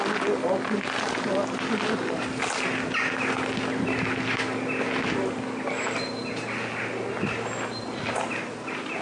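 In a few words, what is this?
footsteps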